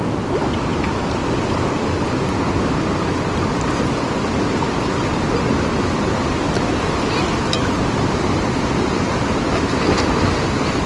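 A river rushing over rocks, a steady roar of flowing water, with a few faint clinks of metal tongs against a cast-iron skillet.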